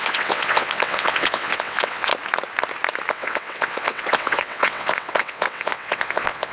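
Audience applauding, with one person's louder claps close by standing out at about three or four a second.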